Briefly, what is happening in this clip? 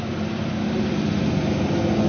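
Engines of several cars driving out one after another, with revving.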